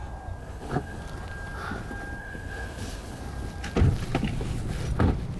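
Two doors of a Toyota SUV slammed shut, one about four seconds in and the second a little over a second later, over a low steady rumble. A faint, high, steady tone stops at the first slam.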